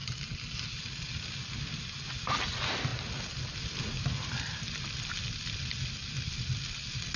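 Deer steaks sizzling in a frying pan on a wood stove. The sizzle jumps up suddenly about two and a half seconds in as a second steak goes into the hot pan, then settles. A single sharp click comes near the end.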